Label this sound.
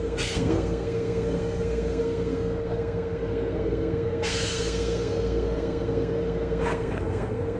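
faucet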